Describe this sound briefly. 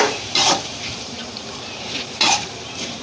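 A metal spoon scraping and clacking against a metal pan in irregular strokes while stirring chicken pieces in a wet tomato-onion masala.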